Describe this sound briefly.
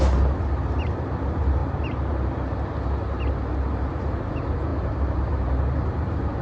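Teetar chicks peeping.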